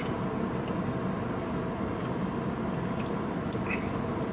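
Steady hum inside a car, with a few faint clicks and gulps near the end as a man drinks from a plastic bottle.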